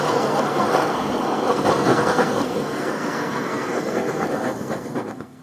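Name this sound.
kitchen torch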